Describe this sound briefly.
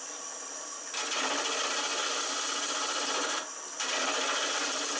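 Shopsmith 520 running as a wood lathe at about 950 RPM, with a steady motor whine.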